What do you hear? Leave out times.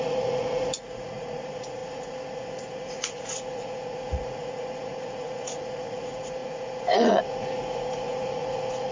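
A steady electrical hum with a few faint clicks.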